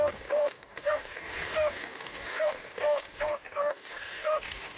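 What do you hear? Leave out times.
Beagle barking on the move.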